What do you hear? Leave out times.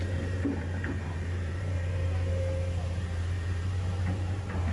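Indistinct voices over a steady low rumble.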